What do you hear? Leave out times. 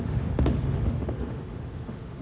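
Aerial firework shells bursting: deep booms over a continuous low rumble.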